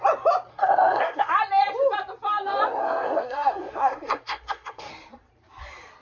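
Women's voices crying out wordlessly and laughing as they react to the burn of the spicy noodles, with a few sharp breathy puffs near the end before a brief dropout to silence.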